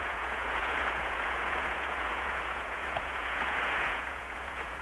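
Large stadium crowd applauding, a dense even clatter that dies away about four seconds in, heard on a 1958 recording with a steady low hum underneath.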